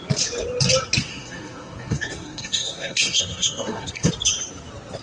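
Basketball shoes squeaking on an outdoor court surface, in short high chirps, with a basketball thudding a few times as it bounces.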